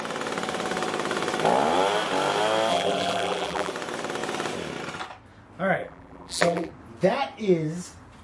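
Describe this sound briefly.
Echo PB-265LN handheld leaf blower's small two-stroke engine running at high speed under throttle while its carburetor mixture is adjusted.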